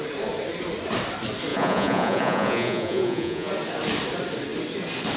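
Boxing gloves landing in an amateur bout: three sharp thuds in quick succession about one and a half seconds in, with voices shouting in an echoing hall.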